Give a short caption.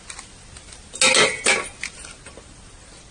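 Metal cookware knocking and clinking.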